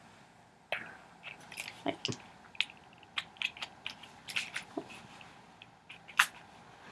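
Perfume bottles and caps being handled: scattered light clicks and taps, with one louder, sharper burst near the end.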